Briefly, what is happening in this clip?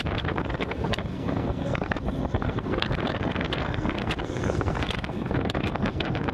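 Heavy wind buffeting the microphone over the steady running of a BTR-80 armored personnel carrier's V8 diesel engine as it drives along.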